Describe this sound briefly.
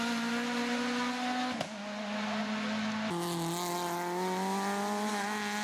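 Citroen Saxo VTS hillclimb race car's four-cylinder engine pulling hard at high revs as it climbs. The pitch rises through each gear and drops at every shift or lift for a bend, over several separate passes.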